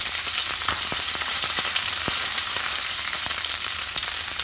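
Curry leaves and mustard seeds sizzling in hot coconut oil in a small pan, a steady hiss with scattered sharp pops and crackles as the seeds burst and the leaves spit.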